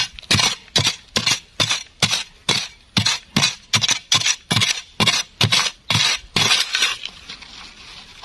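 A hand digging tool striking into the ground again and again, digging out a dung beetle burrow. The strikes come about two a second, each with a sharp clink, and stop about six and a half seconds in, followed by fainter scraping.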